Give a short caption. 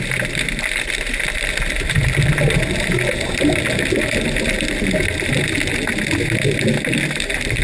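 Scuba regulator breathing heard underwater: three long exhalations of bubbling rumble with short pauses for inhaling between them, over a steady fine crackle of clicks.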